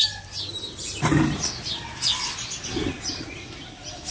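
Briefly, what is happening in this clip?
A dead duck being plucked and skinned by hand.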